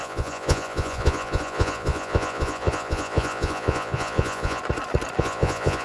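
Small single-cylinder stationary engine running, with evenly spaced firing beats that quicken from about three to about six a second as it picks up speed just after being started.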